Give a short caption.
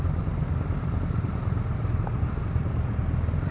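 Triumph Rocket III Classic's big three-cylinder engine running at low revs as the bike crawls along, a steady deep rumble, with other motorcycles' engines around it.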